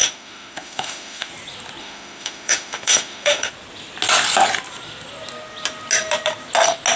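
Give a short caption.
A spoon clinking and scraping against a glass jar and the rim of a plastic bowl as thick mustard chutney is spooned into the jar: irregular taps and scrapes in small clusters, a few leaving a brief ringing note.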